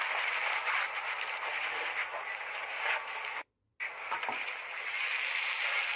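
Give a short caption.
Outdoor shower running: a steady hiss of water spraying and splashing onto a person and wet concrete, with a few sharp knocks.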